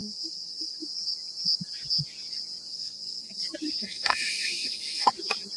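Crickets chirping in a steady, high-pitched pulsing trill. A brief burst of hiss comes about four seconds in.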